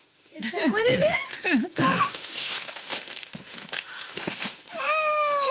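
Packaging on a present box being crinkled and torn for about two seconds in the middle, between short wavering voice sounds at the start and near the end.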